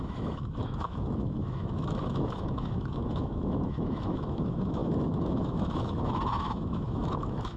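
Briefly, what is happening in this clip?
Wind buffeting the camera microphone on a fast mountain-bike descent, over the steady noise of tyres rolling on loose gravel and stones. Frequent short rattles and knocks from the bike.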